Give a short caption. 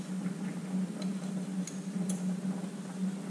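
A steady low hum, with a few light clicks and clinks of small engine parts handled by hand.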